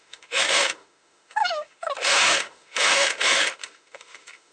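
Cotton fabric being handled and pushed under a sewing machine's presser foot: four short bursts of rustling and scraping with a few faint clicks.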